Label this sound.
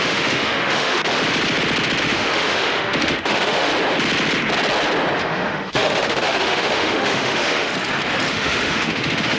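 gunfire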